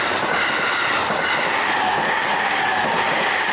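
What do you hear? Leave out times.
JR East E257 series electric express train passing close by: wheels clattering over the rails, with a steady high whine over the rumble.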